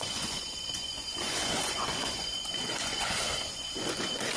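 Footsteps and rustling through forest undergrowth, with a louder cluster of crunches near the end, over a steady high whine of insects.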